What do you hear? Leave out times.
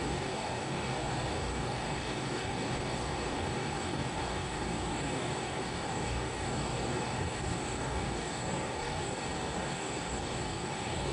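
Cutter grinder running steadily, its wheel grinding a semi-fired alumina bisque ceramic rod on a final sizing pass: an even whine over a constant hiss.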